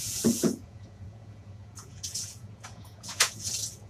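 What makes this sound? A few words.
running water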